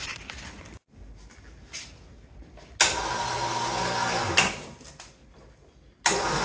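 Hoist motor running in two short bursts, each a second or two long, starting and stopping abruptly, as it lifts a drum of scrap steel onto a hanging scale. Light knocks of the strap and scrap being handled come before it.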